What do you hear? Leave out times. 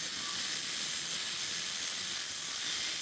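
DeWalt angle grinder switched on after a few light clicks, grinding down the tack welds on a steel pipe.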